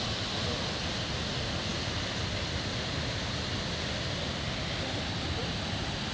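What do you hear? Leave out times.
Waterfall pouring, a steady dense rush of water.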